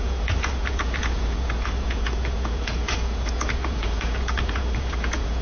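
Computer keyboard keys clicking in an irregular run of keystrokes as a command is typed, with a close pair of clicks near the end.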